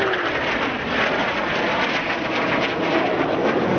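Jet engines of a formation of aerobatic display jets passing, a loud steady rush of engine noise, with a whine that falls in pitch during the first half second as the jets go by.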